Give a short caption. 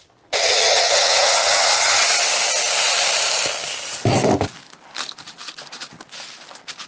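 Silica gel beads poured from a plastic jug into a clear plastic bowl: a short burst.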